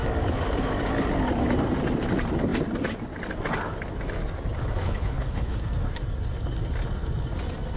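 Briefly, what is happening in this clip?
Yamaha YZ250X single-cylinder two-stroke dirt bike engine under way, its revs rising and falling with the throttle.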